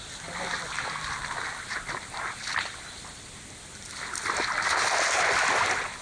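A cast net landing on the water: its weighted rim strikes the surface in a spreading splash about four and a half seconds in that lasts over a second. Before it, smaller splashes and sloshing of water around the thrower's legs.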